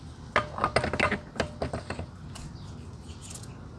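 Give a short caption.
Metal clinks and taps as a steel clutch bell is fitted onto a GY6 scooter's clutch shaft.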